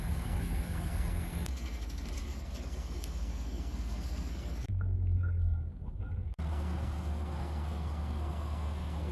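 Loud, steady low rumble of vehicle and road noise, with voices in it, in several short clips that change abruptly about one and a half, five, and six and a half seconds in.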